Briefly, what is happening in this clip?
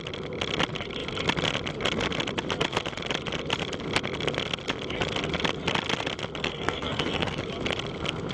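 Wind rushing and buffeting over the microphone of a camera on a moving bicycle, with tyre and road rumble underneath.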